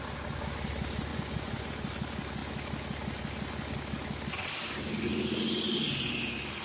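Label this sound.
diesel engine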